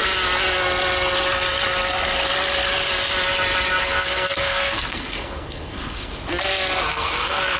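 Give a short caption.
Small electric motor of a ProBoat BlackJack 9-inch RC catamaran whining at high speed with the hiss of water off the hull.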